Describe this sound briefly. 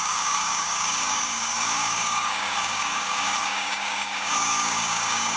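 Small milling machine running an end mill through a metal part held in a vise.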